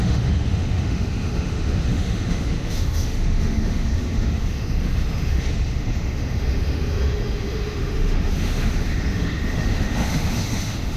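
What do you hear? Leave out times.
Intermodal freight train of stacked containers and trailers rolling past: a steady loud rumble of wheels on rail, with a few brief faint wheel squeals.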